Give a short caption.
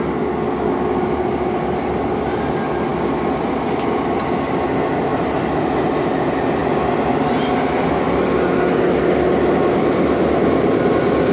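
EMD GP9 diesel-electric locomotive's 16-cylinder two-stroke 567 diesel engine idling steadily.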